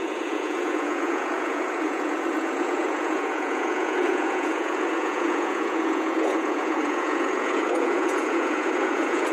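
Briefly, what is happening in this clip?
Heavy diesel engine running steadily, with a few light knocks.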